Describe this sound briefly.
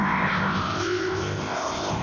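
Drift car engine revving up and dropping back again and again through slides, with tyre skid noise.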